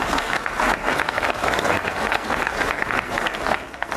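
An audience of schoolchildren applauding: many hands clapping irregularly and steadily, thinning briefly near the end.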